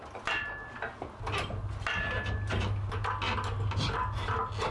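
Workshop hydraulic engine crane being pumped by hand to lift an engine hung on chains: a quick run of metallic clicks, clanks and short squeaks, about three a second, with a low hum coming in about one and a half seconds in.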